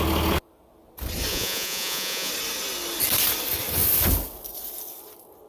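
A low diesel idle hum that cuts off abruptly under half a second in. Then, as a snow-covered loader bucket moves close by, a steady hiss with two sharp crunching bursts about two and a half and three and a half seconds in, fading away after.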